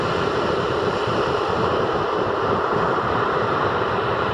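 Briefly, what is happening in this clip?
Rough sea surf breaking and washing up a sandy beach in a steady, continuous rush of noise.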